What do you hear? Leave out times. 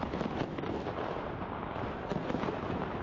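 Fireworks going off in a dense, unbroken string of bangs and crackles.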